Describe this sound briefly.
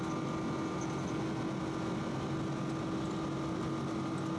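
Boeing 777-200ER's twin Rolls-Royce Trent 892 turbofans at takeoff power, heard inside the cabin over the wing during the takeoff roll and lift-off.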